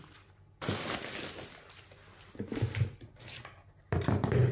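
Crinkling of plastic wrapping and rustling of leafy greens as they are handled. About four seconds in comes a short, loud knock and clatter as a cutting board and knife are set down on the table.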